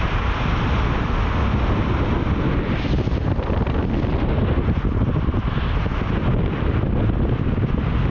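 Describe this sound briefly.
Loud, steady rush and rumble of wind on the camera microphone from a car driving at speed.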